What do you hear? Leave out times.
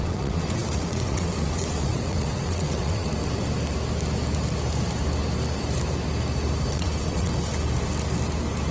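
Charcoal fire with faint crackling and sizzling over a steady low outdoor rumble.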